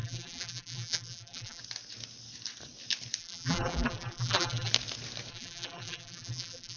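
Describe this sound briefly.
Dyed gym chalk crunching and crumbling as it is squeezed between the fingers, a steady run of gritty crackles.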